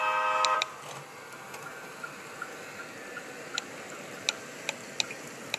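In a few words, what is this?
model train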